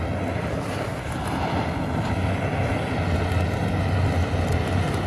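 Handheld butane torch lighter blasting a steady jet of flame into a stack of split kindling to light a campfire, a continuous rushing roar.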